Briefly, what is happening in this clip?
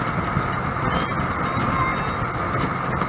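Sea-Doo jet boat running steadily across a lake, with engine, water and wind noise.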